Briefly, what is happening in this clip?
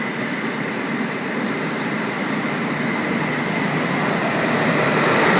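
High Speed Train departing: a Class 43 power car's Paxman VP185 diesel engine under power and the wheels on the rails, with a steady high whine.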